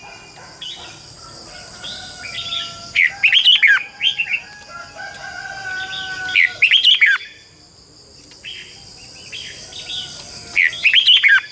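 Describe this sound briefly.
Red-whiskered bulbul singing.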